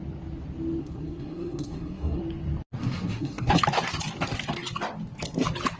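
Water sloshing and splashing as hands rub and turn raw pork ribs in a metal pot full of water. It starts suddenly about halfway through, after a quieter stretch with a faint steady hum.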